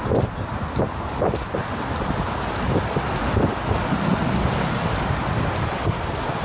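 Road traffic on a town street: a steady rush of cars passing, with wind rumbling on the microphone.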